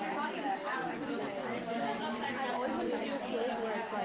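Background chatter: several people talking at once, with overlapping voices and no single clear speaker.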